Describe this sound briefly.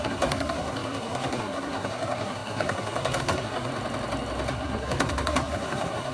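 Juki HZL-F600 domestic sewing machine stitching continuously during free-motion quilting.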